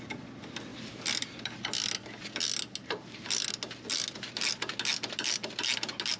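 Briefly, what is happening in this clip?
Hand ratchet's pawl clicking as the sway bar end link nut is tightened.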